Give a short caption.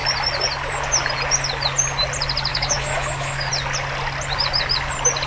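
Small birds chirping and trilling again and again over a steady rush of flowing water.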